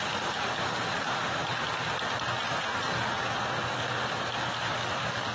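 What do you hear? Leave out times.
Kato N scale model freight trains running on Unitrack: a steady, quiet hiss of small wheels and motors laced with many fine, rapid clicks.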